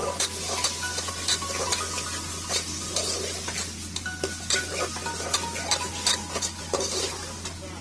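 A steel spoon stirring and scraping a masala of tomatoes, chilli powder and spices frying in oil in an aluminium pot: steady sizzling with many quick clinks and scrapes of the spoon on the pot. A steady low hum runs underneath.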